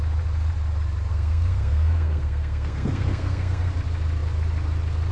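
Lifted Toyota pickup's engine running at low revs as it crawls over rocks, a steady low drone that rises slightly about one and a half seconds in.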